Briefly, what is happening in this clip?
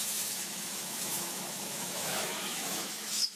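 Sewer vacuum hose nozzle sucking in air with a rushing hiss.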